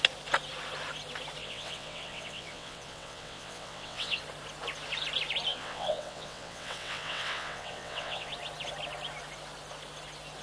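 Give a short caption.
Water and mud splashing and sloshing in a shallow muddy pool as an African elephant and its calf move and pour water about in it. It comes in irregular bursts.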